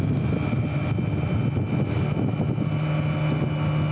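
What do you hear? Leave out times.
Engine of a moving road vehicle running steadily.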